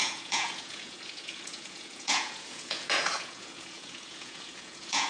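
A spoon scraping and knocking against a skillet about half a dozen times while gravy is spooned over meat, over a faint steady sizzle of the gravy simmering in the pan.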